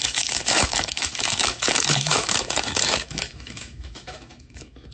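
Wrapper of a 2020 Bowman baseball card pack being torn open and crinkled, a dense crackle that dies down after about three seconds.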